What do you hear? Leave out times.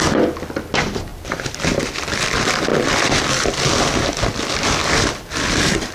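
A mail package being cut open and unwrapped.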